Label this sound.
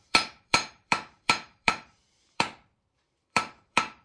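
hammer on anvil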